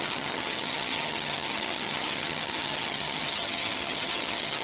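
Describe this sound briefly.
Cabin noise of a Beechcraft Duchess BE-76 in flight: its two four-cylinder piston engines and propellers running steadily, a loud, even drone and rush with a low hum underneath.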